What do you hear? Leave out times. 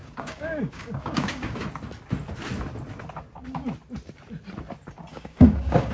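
A scuffle at a corrugated-metal shack door: clattering and knocking of metal and a plastic bucket being shoved out.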